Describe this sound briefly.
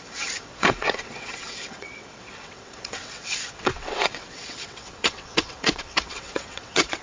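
Hand digging tool striking hard, dry soil.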